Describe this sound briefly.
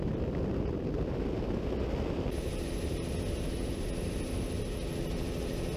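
Helicopter in flight: a heavy, steady rotor and engine rumble.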